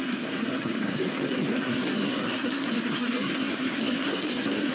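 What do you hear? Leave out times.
OO-gauge model steam locomotive hauling a freight train of model wagons: the small electric motor running and the wheels rolling along the track in a steady rumble.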